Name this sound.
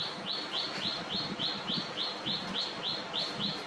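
bird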